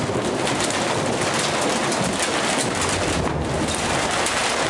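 Hail pelting a roof, a parked car and the ground: a loud, dense, steady clatter of countless small hits, with a low rumble underneath.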